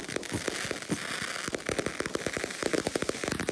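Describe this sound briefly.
Consumer firework cakes firing in a continuous barrage: rapid bangs from the shots and their bursting stars, mixed with crackling.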